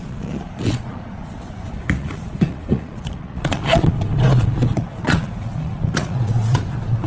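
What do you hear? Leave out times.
Cardboard box flaps and plastic wrapping being handled while a vacuum cleaner is unpacked: scattered scrapes, taps and crinkles.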